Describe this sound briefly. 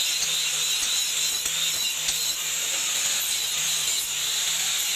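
Handheld angle grinder running steadily, its disc grinding the steel blade of a meat cleaver with a constant motor hum and a high hiss of abrasive on metal.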